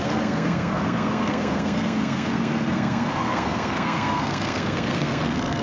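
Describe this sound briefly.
A field of V8 enduro cars running laps together on a short oval track. Many engines blend into one continuous loud drone, and their notes rise and fall as cars go by.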